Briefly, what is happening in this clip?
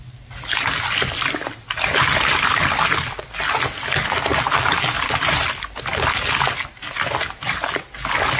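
Liquid being poured and trickling, in several spells with quieter gaps between.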